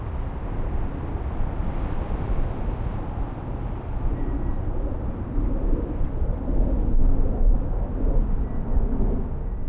Staten Island South Beach Ambiance (facing land)
Ambiance of Staten Island's South Beach, with device facing the land and a distance boulevard (Father Capodanno Boulevard). The Atlantic Ocean sprawls behind the recording device. Fades off as an incoming plane nears (South Beach falls under Newark airspace).
Edited to remove wind noise.
Recored on 01/07/2021 with an H4n.
distant, NYC, laps, lapping, ambiance, Staten, ocean, distance, Atlantic, field-recording, beach, Island, South, waves, street, boulevard